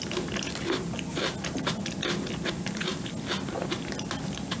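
Chewing a mouthful of no-bake rare cheesecake topped with Shine Muscat grapes: a stream of small, irregular mouth clicks, with one louder click about a second in.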